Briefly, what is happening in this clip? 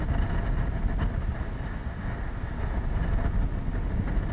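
Wind buffeting the microphone and water rushing past the hull of a Moody 44 sailing yacht heeled over and sailing fast through choppy sea: a steady, low rumbling wash of noise.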